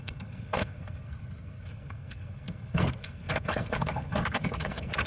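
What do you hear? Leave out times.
Irregular clicks, taps and metallic clinks of hands and tools working copper conductors into a steel electrical sub-panel box and its terminal bars, over a low steady hum.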